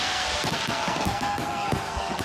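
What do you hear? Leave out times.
Aerial fireworks going off in a dense display.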